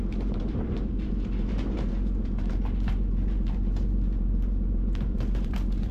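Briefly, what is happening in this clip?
Steady low drone of the fishing boat's engine.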